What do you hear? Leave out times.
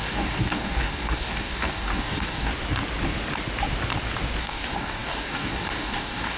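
Horse's hooves clip-clopping on a tarmac road at a walk.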